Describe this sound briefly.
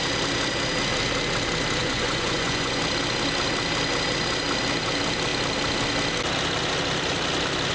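Infiniti Q70's 3.7-litre V6 (VQ37VHR) idling steadily after warming up, with a ticking, tapping noise on top that the owner takes to be normal and inherent in this engine.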